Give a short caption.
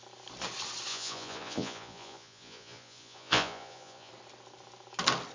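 Small white metal wire cage being handled with gloved hands: rustling early.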